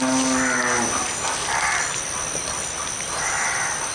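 One drawn-out animal call, about a second long, at the start, then three hoarse crow caws spaced about a second apart.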